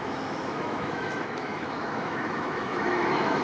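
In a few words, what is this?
jet airliner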